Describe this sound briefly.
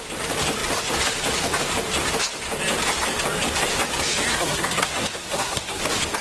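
Large antique stationary flywheel engine running steadily, mounted on a trailer.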